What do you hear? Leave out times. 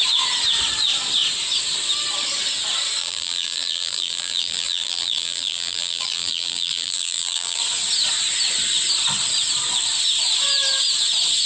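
A brood of newly hatched chicks peeping nonstop: many short, high peeps overlap into a dense, continuous chorus.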